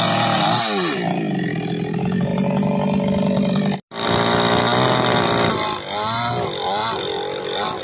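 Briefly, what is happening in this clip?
Chainsaw cutting tree branches, revving up and down over and over so its pitch keeps rising and falling.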